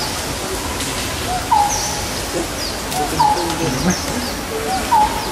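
Birds calling: one repeats a short clear note about every second and a half, and thin high chirps come in between.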